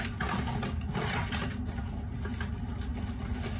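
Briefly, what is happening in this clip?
Someone handling and rummaging through boxed toys out of view: a few scattered light knocks and rustles over a steady low background hum.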